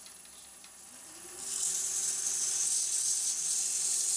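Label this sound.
lathe sanding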